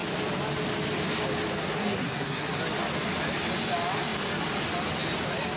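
Street-sweeping truck running steadily, with people talking around it.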